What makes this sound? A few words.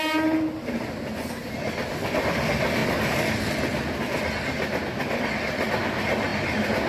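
train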